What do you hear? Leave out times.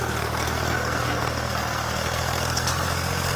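Fiat 480 tractor's three-cylinder diesel engine running under load while pulling a tine cultivator through the soil.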